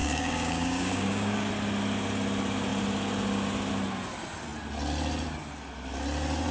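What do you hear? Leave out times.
CAT D6R XL bulldozer's diesel engine working under load as the dozer pushes soil. Its pitch sags and climbs back up several times as the load and direction change, with a few sharp clanks.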